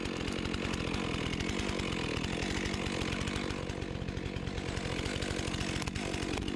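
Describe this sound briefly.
Stihl MS 400 C chainsaw at full throttle.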